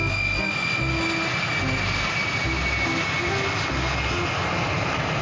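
Jet engines of a four-engined, rear-engined airliner of the Ilyushin Il-62 type rolling down a runway: a steady jet rush with a high whine that sinks slightly in pitch.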